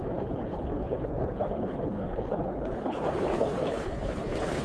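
Steady low rushing of wind and water outdoors, buffeting the microphone, with a thinner hiss joining about three seconds in.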